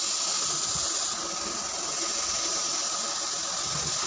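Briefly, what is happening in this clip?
Chicken tikka skewers sizzling in a hot nonstick frying pan: a steady hiss.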